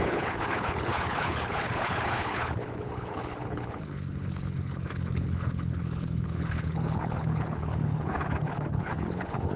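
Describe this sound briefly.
Motorcycle engine running on the move, its note rising and falling as the speed changes, with wind rushing over the microphone.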